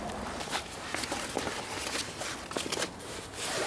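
Canvas rucksack being unpacked: fabric rustling and scattered light clicks and knocks from its straps and buckles, with one sharp click about one and a half seconds in.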